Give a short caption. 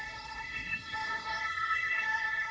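French two-tone emergency-vehicle sirens, alternating between two notes, passing through city traffic.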